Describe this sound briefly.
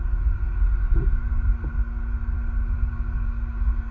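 Steady low outdoor rumble picked up by a wildlife camera's microphone, with a constant electrical hum running under it.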